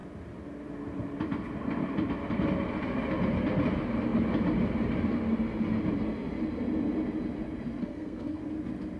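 JR West 115-series electric train passing close by. The rumble builds over the first seconds, with the wheels clicking over the rail joints, peaks around the middle and then fades away.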